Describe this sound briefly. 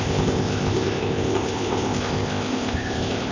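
Shoe repair finishing machine running, its motor humming steadily while a shoe is pressed against the spinning sanding and buffing wheels with a rough grinding noise.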